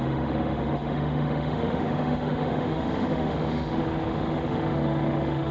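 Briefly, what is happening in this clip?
Car engine and exhaust droning steadily at cruising speed, heard from inside the cabin, with road and tyre noise underneath.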